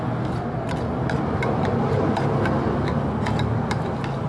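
Eating with a metal spoon from a plastic bowl: irregular sharp clicks, about two or three a second, over a steady low background hum.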